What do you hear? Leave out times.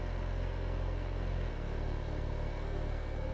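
Husky air compressor running, its pump building pressure.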